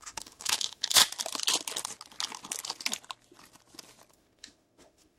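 A foil trading-card pack wrapper, a 2019-20 SP Authentic hockey pack, being torn open and crinkled by hand: dense crackling for about three seconds, then a few faint ticks.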